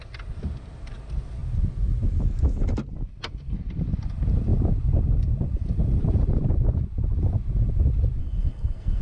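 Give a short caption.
Low, gusty rumble of wind buffeting the microphone, surging and easing, with small scattered clicks and rustles from hands handling wires and terminal connectors.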